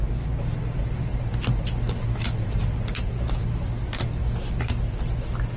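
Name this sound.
trading cards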